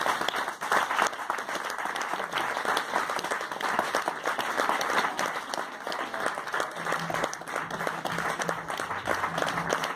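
Theatre audience applauding steadily, many hands clapping at once, at the end of the act.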